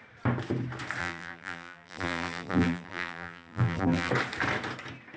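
Plastic lids of a twin-tub washing machine being handled and shut: four sudden thunks and knocks, about half a second in, two and a half seconds in, three and a half seconds in and near the end, each with a short rattle, the sharpest about two and a half seconds in.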